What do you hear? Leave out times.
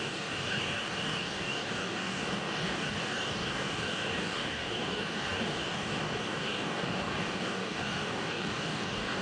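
De Havilland Venom's de Havilland Ghost turbojet running on the ground with a steady high whine over its roar.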